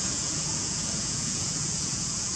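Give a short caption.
Steady outdoor background noise: a constant high hiss over a low rumble, with no distinct events.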